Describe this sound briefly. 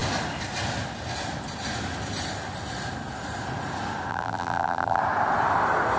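Autorack freight cars of a slow-moving train rolling past: a steady rumble and rattle of wheels and car bodies.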